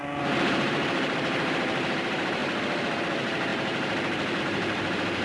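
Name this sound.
aircraft engine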